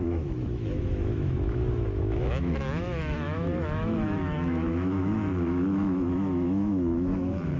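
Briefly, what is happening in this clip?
Motocross dirt bike engine heard from on board, revving hard and easing off again and again, its pitch rising and falling as the rider works the throttle around the track.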